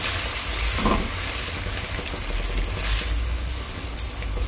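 Leeks and freshly added stock sizzling faintly in a wok, stirred with a wooden spoon, with a few light ticks and scrapes.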